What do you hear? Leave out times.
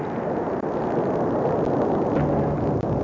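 Hockey stick slapping pucks on the ice.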